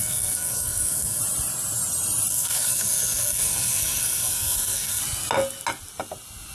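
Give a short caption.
Hot oil sizzling steadily as food fries, with scattered crackles.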